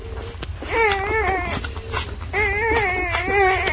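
Newborn puppies whimpering while nursing: a brief falling squeak at the start, then two long, wavering whines, one about a second in and a longer one from about two and a half seconds until near the end.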